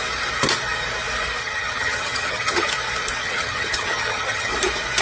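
Kitchen handling noise: one sharp knock about half a second in, then a few light taps and knocks near the end, over a steady low background hum.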